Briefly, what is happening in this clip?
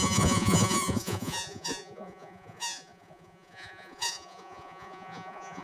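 Squeaky dog toy squeezed repeatedly by a puppy's jaws as he digs in his toy box.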